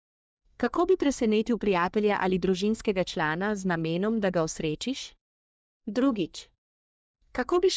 Speech > Solo speech
4. VESELJE - Socialni vidik
women, speech, questions, emotions, cards, happiness. The sounds were created using the WooTechy VoxDo app, where we converted the text with questions into an audio recording.
women, speech, happiness, cards, emotions, questions